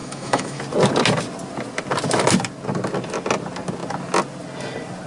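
Plastic dash trim clicking and snapping as a plastic panel pry tool works under its lower end to release the trim clips: a handful of sharp clicks, the loudest about two seconds in, over a faint steady hum.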